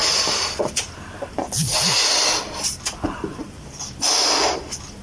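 A person blowing into a 9-inch balloon by mouth: three long puffs of breath inflating it to stretch the rubber, with a few faint clicks between.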